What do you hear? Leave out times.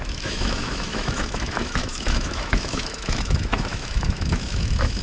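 Mountain bike descending a rocky, rooty dirt trail: tyres rolling on dirt and the bike rattling, with repeated sharp knocks as it hits rocks and roots. A steady low rumble of wind on the camera microphone runs underneath.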